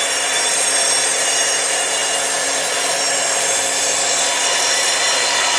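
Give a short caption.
Evolution R255SMS sliding mitre saw running steadily as its 255mm TCT multi-material blade is lowered through a thick block of old, weathered timber, with a steady motor hum under the noise of the cut.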